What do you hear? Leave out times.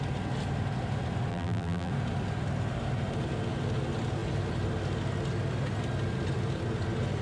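LS compact tractor's diesel engine running steadily under load, driving a PTO-powered Sicma rotary tiller, with a steady low hum and a few faint mechanical clicks.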